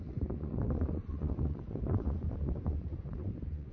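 Wind buffeting a handheld camera's microphone outdoors: an uneven low rumble that rises and falls in gusts.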